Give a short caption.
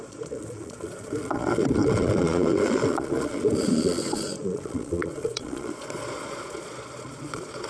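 Underwater sound of a scuba diver breathing through a regulator.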